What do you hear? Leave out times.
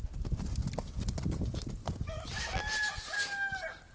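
Dull hoofbeats of a horse cantering on arena sand, with wind rumbling on the microphone.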